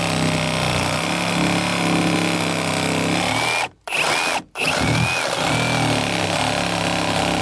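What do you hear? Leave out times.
Handheld electric power tool running and cutting into the hull timber, a steady motor sound with a whine.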